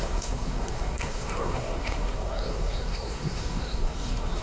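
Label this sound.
bird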